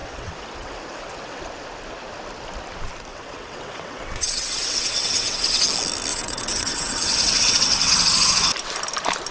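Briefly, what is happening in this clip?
Shallow river flowing steadily over stones.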